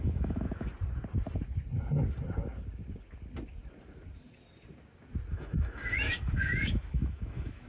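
Two short high-pitched chirping calls from an animal, about a second apart, near the end, over faint low rumbling.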